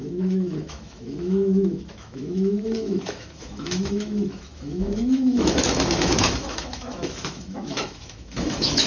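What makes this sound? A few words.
pigeon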